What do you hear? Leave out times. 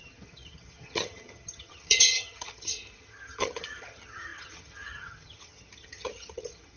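Scattered clinks and knocks of a stainless steel pot and a knife being handled while jackfruit bulbs are moved in and out of the pot.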